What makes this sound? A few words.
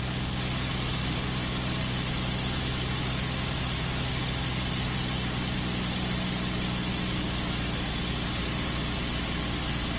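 aircraft engine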